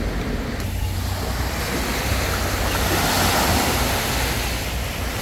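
Sea waves washing on a beach, a steady surf noise, with wind buffeting the microphone.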